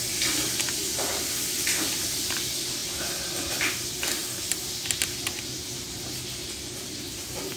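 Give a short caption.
Small clicks and scrapes of a screwdriver working on the gear and bearing of an opened electric drill, over a steady background hiss.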